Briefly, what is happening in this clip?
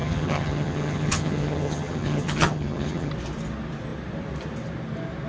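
A room door being closed and its knob latch or lock clicking.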